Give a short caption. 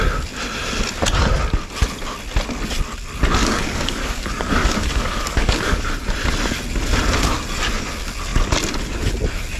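Mountain bike riding a dirt singletrack: tyres rolling over dirt with the bike rattling and knocking over bumps, under a low rumble of wind on the helmet-camera microphone.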